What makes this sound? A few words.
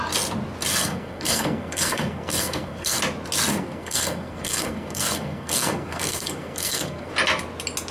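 ratchet wrench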